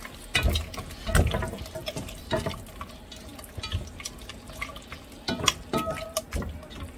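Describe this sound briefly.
Pork being stirred with a silicone spatula in a pot on a gas burner, with irregular knocks and clacks of the spatula and pot, some leaving a brief ring from the pot, over the pork sautéing in oil.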